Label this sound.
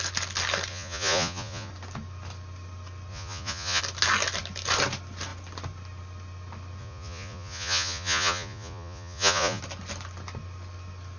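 card pack wrapper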